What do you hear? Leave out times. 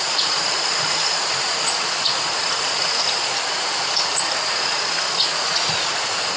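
Crickets trilling in a steady high-pitched drone.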